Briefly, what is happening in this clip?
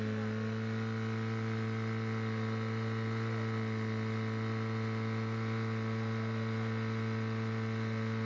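Portable fire pump's engine running at a steady, constant high speed, feeding water through the hose lines to the nozzles.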